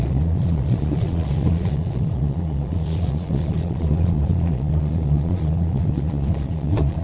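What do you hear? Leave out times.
Inside a moving car.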